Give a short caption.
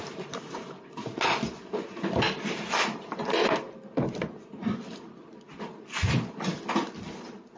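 A toddler eating crusty bread: wet chewing and mouth smacks with irregular soft clicks, a few of them louder, and the odd light knock of tableware.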